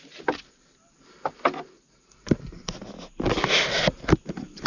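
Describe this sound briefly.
Footsteps on a gritty stone footpath, shoes scuffing and crunching on grit and dry leaves at an uneven walking pace.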